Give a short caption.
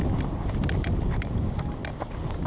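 Wind rushing over the microphone of a paraglider pilot's camera in low flight.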